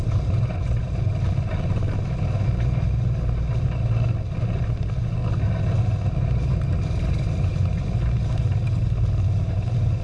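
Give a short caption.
Steady low rumble of wind on the camera's microphone mixed with water rushing along the hulls of a Prindle 16 catamaran under sail.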